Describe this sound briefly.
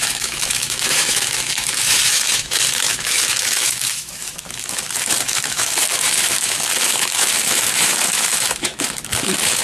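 Small clear plastic bags of diamond-painting drills crinkling steadily as they are handled and sorted.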